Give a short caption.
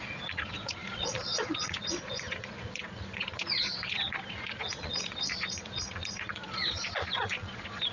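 Rose-ringed parakeets feeding on seed spread on concrete: faint, scattered pecking and seed-cracking clicks.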